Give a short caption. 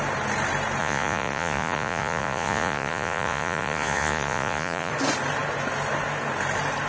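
Diesel engines of a backhoe loader and a farm tractor running steadily.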